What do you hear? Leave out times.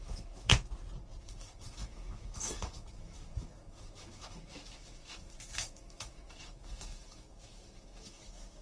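Hands opening a trading-card box and its packaging: soft rustling and rubbing.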